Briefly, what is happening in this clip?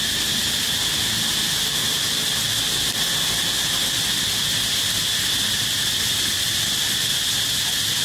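Steady insect chorus: an unbroken high-pitched shrill, with a fainter, lower tone beneath it.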